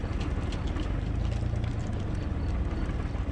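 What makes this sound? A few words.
tractor engine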